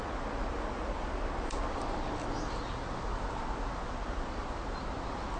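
Outdoor ambience: a steady hiss over a low rumble, with a single sharp click a little under two seconds in and a faint high chirp shortly after.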